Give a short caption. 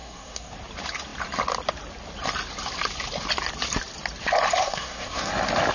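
Shallow stream trickling.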